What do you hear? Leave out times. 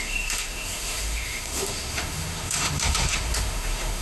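A spanner clicking and knocking on metal bolts and brackets as the tiller's handlebar bracket bolts are tightened, in irregular sharp taps, some ringing briefly.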